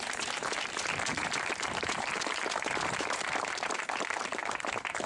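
Crowd applauding: a steady round of many hands clapping.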